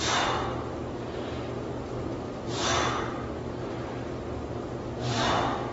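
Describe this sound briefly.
A man breathing hard with exertion during a floor exercise.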